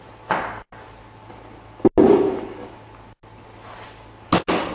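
Three sudden knocks or bangs, about half a second, two seconds and four and a half seconds in; the middle one is the loudest and rings briefly after the hit.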